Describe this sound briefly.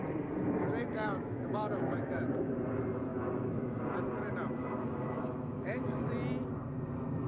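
Adjustable wrench tightening a galvanized steel fitting onto a threaded pipe, with scattered sharp metal clicks and knocks as it turns.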